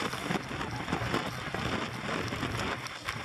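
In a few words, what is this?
bicycle peloton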